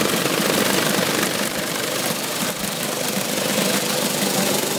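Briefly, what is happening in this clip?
Titan Gyro rotary vibrating screen (Sweco-type circular sieve) running steadily: a continuous hum under a dense rattle and hiss of plastic pellets shaking across the screen deck and pouring from its discharge spout into a plastic bucket.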